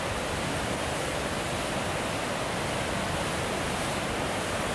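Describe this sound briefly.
Steady rush of river water pouring over a dam, growing gradually a little louder.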